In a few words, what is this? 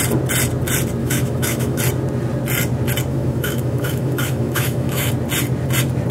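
safety razor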